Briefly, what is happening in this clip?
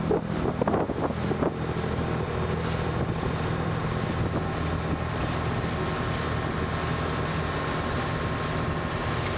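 A boat's engine running steadily under way.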